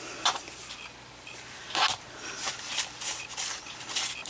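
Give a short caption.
A paintbrush scrubbing acrylic paint onto stiff, heat-bubbled fabric.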